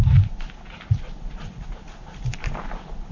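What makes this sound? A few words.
microphone noise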